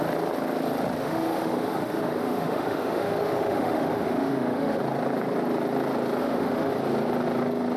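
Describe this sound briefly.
Bell 427 twin-turbine helicopter lifting off and climbing overhead: loud, steady rotor noise and turbine whine.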